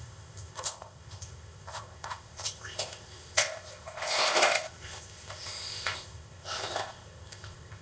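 Scattered clicks, taps and rubs as a metal DRO scale is handled and held against a milling machine's column. A sharp knock comes about three seconds in, followed by a short scrape. A steady low hum runs underneath.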